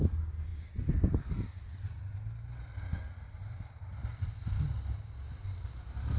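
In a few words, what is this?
ATV engine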